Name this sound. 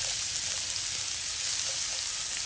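food chopper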